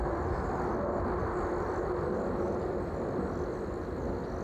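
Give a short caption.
Airbus A320 airliner passing on approach: a steady jet rumble carrying the whistling tones of the A320's fuel over-pressure protector (FOPP) vents under the wings. The whistle slowly fades as the plane draws away.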